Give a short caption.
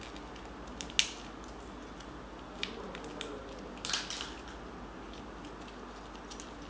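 Hard plastic clicks, snaps and crackles from a Kinder Joy toy capsule being pried open and its small plastic toy and paper leaflet handled.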